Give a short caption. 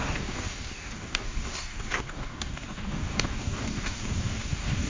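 Santa Cruz Blur cross-country mountain bike descending a rough dirt singletrack: a steady low rumble of tyres on dirt, with frequent clicks and knocks as the bike rattles over rocks and roots.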